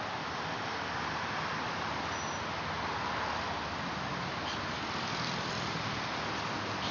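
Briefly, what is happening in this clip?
Steady background road-traffic noise.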